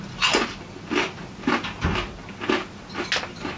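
Crunching of a thick-cut potato crisp being chewed: a run of sharp, separate crunches, about two a second.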